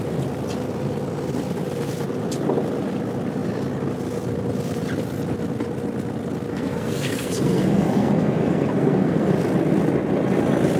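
A fishing boat's engine runs with a steady hum, under wind on the microphone and the wash of waves. The sound gets louder about two-thirds of the way through.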